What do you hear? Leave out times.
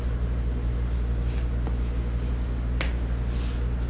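Light clicks and taps of card handling: a trading card in a rigid plastic top loader is handled and a card is set down on the table mat. A few short clicks.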